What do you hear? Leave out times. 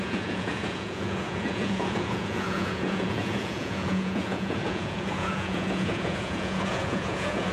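CSX freight train passing close by, its steel wheels clattering over the rail joints as the freight cars roll past.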